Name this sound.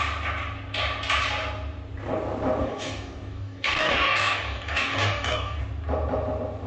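wooden panel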